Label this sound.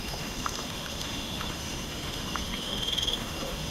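insects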